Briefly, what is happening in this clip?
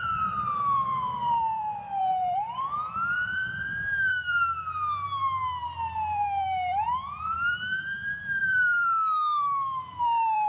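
Fire engine siren on a slow wail.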